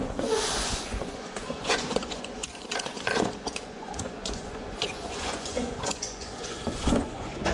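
A run of irregular, sharp clicks and knocks, about eight in all, over steady room noise.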